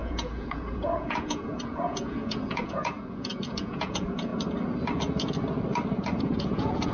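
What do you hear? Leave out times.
Allen wrench clicking and tapping on metal as the screws holding a jammed automatic gate motor are worked loose.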